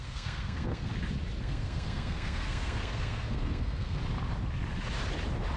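Heavy wind buffeting the microphone of a camera carried on a fast downhill ski run: a steady, loud rumble with a hiss above it.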